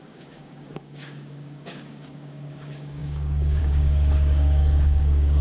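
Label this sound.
wind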